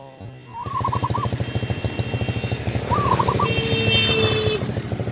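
Motorcycle engine running close by with a fast, even exhaust beat, starting about a second in. Two short warbling chirps sound above it.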